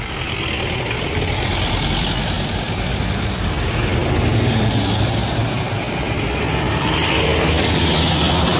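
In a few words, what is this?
vehicle engine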